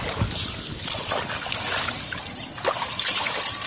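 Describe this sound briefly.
Shallow water sloshing and splashing with irregular rustles as hands grope through mud and water hyacinth for fish.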